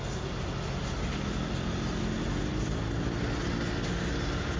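Steady hum of distant city traffic, with one vehicle's engine drone becoming audible through the middle.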